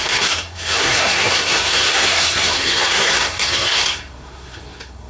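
Metal clattering and scraping for about four seconds as a heavy manual transmission is handled and shifted on a steel hand truck, stopping a little after three and a half seconds in. A steady low hum runs underneath.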